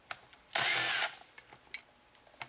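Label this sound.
power drill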